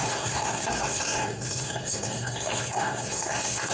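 A metal spoon stirring sugar into lemon juice in a stainless steel bowl, scraping the bottom with irregular small clinks against the bowl.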